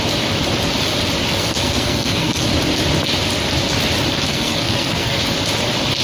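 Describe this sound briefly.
Steady rain falling on a wet tiled floor: an even hiss with scattered sharper ticks of single drops landing.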